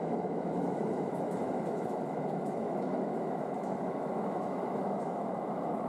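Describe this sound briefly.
JR 681 series electric train pulling away and accelerating along the platform.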